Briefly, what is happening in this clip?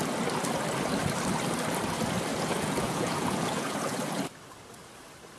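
Spring-fed headwater creek rushing and gurgling between snow-covered rocks, loud and steady.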